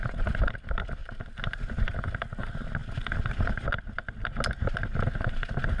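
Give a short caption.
Downhill mountain bike descending a rough dirt trail at speed, heard through a GoPro: a constant rumble of tyres on the ground with dense, irregular rattling and knocking as the bike hits bumps and roots.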